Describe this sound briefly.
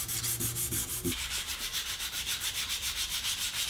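Fine 320-grit sandpaper worked by hand over a shellac-coated wooden table leg, with fast back-and-forth rasping strokes. This cuts back the shellac between coats to make it ultra smooth.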